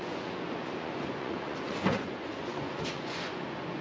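Steady shop background noise, a constant even rush of machinery or ventilation, with one short knock about two seconds in.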